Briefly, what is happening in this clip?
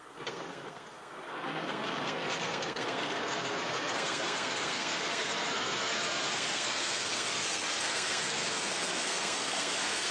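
Ariane 5 rocket at liftoff.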